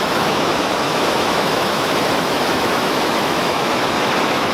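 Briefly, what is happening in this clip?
Storforsen river rapids: a steady, loud rush of white water pouring over rocks between ice and snow.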